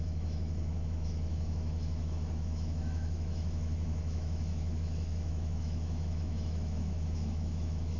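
Bus engine running with a steady low drone, heard from inside the passenger saloon.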